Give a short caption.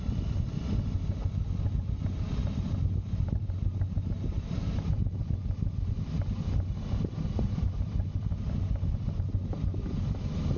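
Motorcycle engine running steadily while riding, heard as a continuous low drone with no breaks.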